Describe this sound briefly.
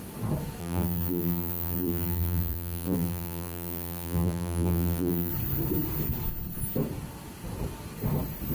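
N95 folding-mask production line running.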